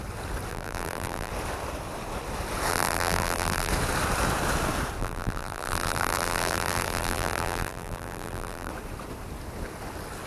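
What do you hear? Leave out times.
Sea waves washing against shore rocks, with wind buffeting the microphone.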